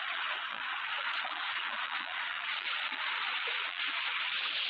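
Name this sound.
stream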